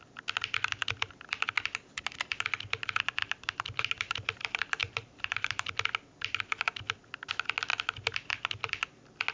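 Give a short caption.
Continuous touch typing on a Drop CTRL mechanical keyboard fitted with Drop + Invyr Holy Panda tactile switches and DCX doubleshot ABS keycaps. Quick runs of keystrokes are broken by short pauses.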